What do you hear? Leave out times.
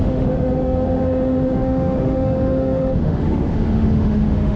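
Sport motorcycle engine running steadily on the move, its pitch falling slowly as the bike eases off, over a heavy low rush of wind and road noise.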